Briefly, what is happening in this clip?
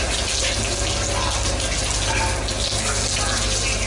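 Water from a hose spraying onto a cow's hide and splashing onto a wet concrete floor: a steady hiss of running water broken by irregular splatters.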